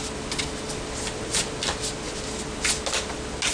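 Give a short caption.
A deck of reading cards being shuffled by hand.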